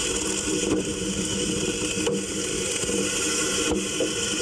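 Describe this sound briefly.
A steady, unchanging mechanical drone with a constant hiss.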